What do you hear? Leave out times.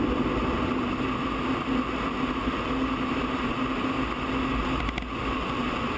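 F-16 fighter's jet engine and rushing airflow heard from inside the cockpit.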